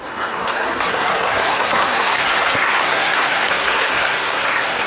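Studio audience applauding, swelling over the first second and easing off near the end.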